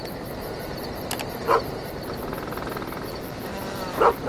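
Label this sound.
dog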